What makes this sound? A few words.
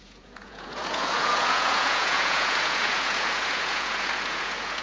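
applause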